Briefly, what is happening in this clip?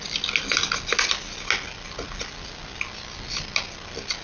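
A sheet of origami paper being folded and creased by hand: irregular soft rustles and crinkles with scattered dry clicks, and a few sharper crackles as folds are pressed flat.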